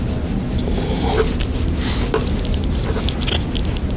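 Soft wet tearing and small clicks as a raw chicken leg is pulled apart by hand and picked at with a plastic knife, with one sharper click about two seconds in.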